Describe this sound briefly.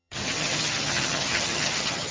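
Heavy rain falling on a roof, a dense, steady hiss of drops.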